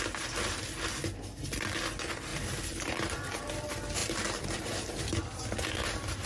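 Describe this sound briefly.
Blocks of reformed gym chalk crunching and crumbling as hands squeeze and break them, the pieces falling into loose chalk powder.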